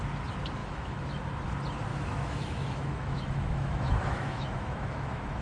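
Flexible fillet knife slicing Spanish mackerel fillets on a plastic cutting board, with faint taps and scrapes. Small birds chirp in short high notes throughout over a steady low rumble.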